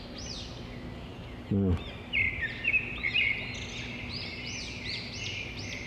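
Small birds chirping: many short notes, each rising and falling in pitch, repeated and overlapping.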